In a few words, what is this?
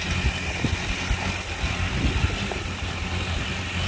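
tractor engine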